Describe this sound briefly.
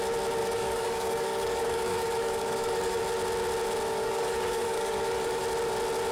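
iFlight XL7 quadcopter's brushless motors and propellers whining at a steady pitch over a constant hiss, as heard by its onboard camera.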